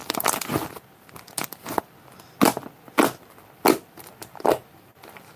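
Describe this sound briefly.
Fluffy homemade slime being poked and pressed by hand.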